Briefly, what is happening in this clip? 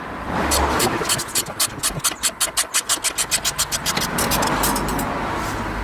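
Hand socket ratchet clicking in quick even runs as it turns a bolt-extractor socket gripping a rusted, rounded-off bolt.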